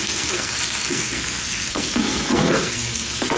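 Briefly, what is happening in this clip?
Pork roll slices and diced potatoes sizzling on a flat-top griddle.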